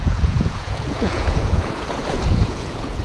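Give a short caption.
Wind buffeting the microphone, with waves washing and breaking against shoreline rocks.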